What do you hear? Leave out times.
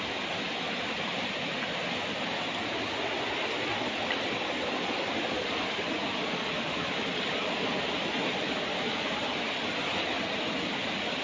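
Waterfall cascading over rock into a pool: a steady, even rush of falling water.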